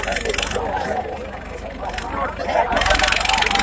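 Crowd voices over a John Deere 5310 tractor's diesel engine running with a steady low pulse, the engine smoking white from a turbo fault. About three seconds in, a louder rushing noise rises.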